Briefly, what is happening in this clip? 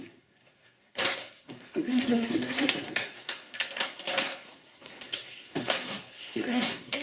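STIGA Play Off table hockey game in play: plastic players and rods clacking and rattling, and the puck knocking, in irregular bursts of sharp knocks. The motors that drive the robot's rods whirr under the knocks.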